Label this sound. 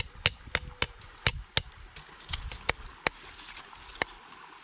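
knife chopping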